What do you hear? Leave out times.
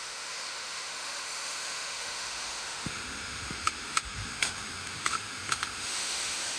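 Lamb and potatoes frying in hot fat in a wide wok: a steady sizzle.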